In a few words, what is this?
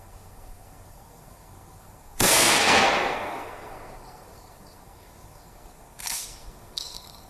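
shotgun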